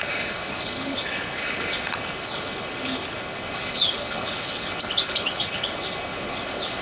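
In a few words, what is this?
pigeon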